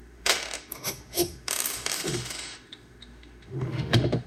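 Steel shafts of a bearing separator and puller set clinking and scraping against the separator as they are fitted and threaded in by hand, with a rasping scrape of about a second near the middle and a cluster of knocks near the end.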